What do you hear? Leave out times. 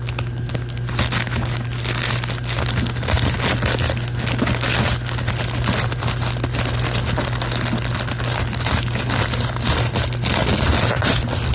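Plastic courier mailer bag crinkling and being torn open by hand.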